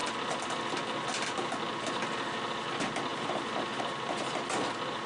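Scattered small clicks and light taps from hands and a small tool working on an RC model airplane's fuselage during assembly, over a steady low room hum.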